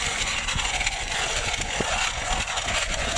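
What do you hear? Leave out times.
Hand-cranked ice auger boring through lake ice.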